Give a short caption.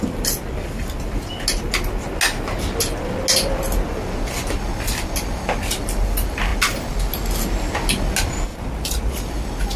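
Metal forks and spoons clinking and scraping against steel food trays in many light, irregular clicks, with eating and chewing between them.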